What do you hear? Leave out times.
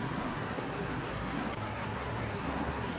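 Steady road traffic: cars and buses running past.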